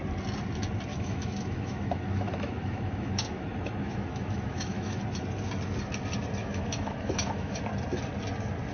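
Dog eating dry food from a stainless steel bowl: irregular crunching and small clicks of kibble against the metal as it chews, over a steady low hum.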